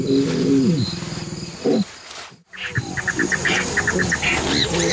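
Lions mating: a low, pitched growl lasting about a second. After a brief gap comes a quick run of short high chirps over faint insect and bird sounds.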